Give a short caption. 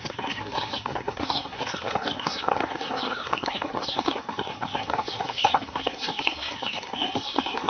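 A group of domestic ducklings peeping continuously in short, high, falling notes, over a rapid clatter of their bills pecking feed off the bottom of a plastic basin.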